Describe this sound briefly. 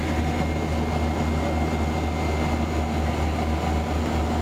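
Seaplane's propeller and engines droning steadily, heard inside the cabin, a deep hum with a fast even pulsing beat.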